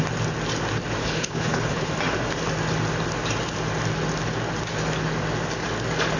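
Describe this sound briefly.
Heavy downpour of rain mixed with large, baseball-sized hail: a dense, steady hiss of rain with scattered sharp knocks of hailstones striking the ground and hard surfaces. A low hum runs underneath.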